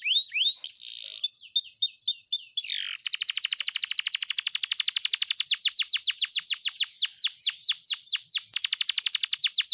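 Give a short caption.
Domestic canary singing: high chirps and short trills.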